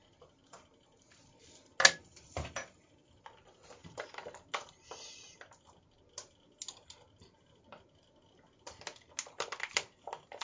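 Small hard objects being handled and set down, giving light clicks, knocks and clatter. There is one sharp knock about one and a half seconds in, and the clatter is busiest in the last few seconds.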